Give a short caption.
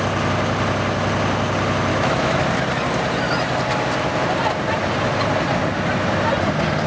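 A heavy vehicle's diesel engine running loud and steady.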